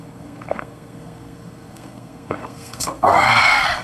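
A man drinking makgeolli, with only faint small sounds at first. Near the end comes a short, loud, breathy "ahh" exhale after the swallow.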